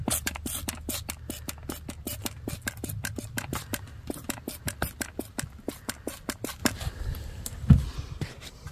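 A rapid, irregular run of small sharp clicks and ticks, then a single louder thump about seven and a half seconds in.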